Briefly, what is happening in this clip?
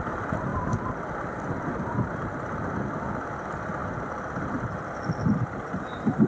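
Motorcycle running along a paved road.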